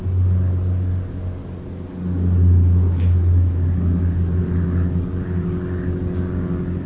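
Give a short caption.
A steady engine drone with slowly shifting pitch, like a distant propeller aircraft or machinery.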